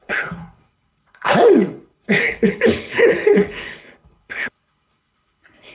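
A man's wordless vocal outbursts: a short breathy huff, a cry that falls in pitch, then a run of broken laughter between about two and four seconds in.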